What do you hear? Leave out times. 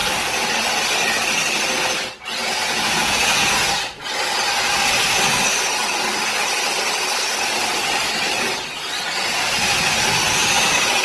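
WPL D12 RC kei truck's electric motor and gears whining under throttle, with the tyres scrubbing on a hardwood floor as it drifts and spins.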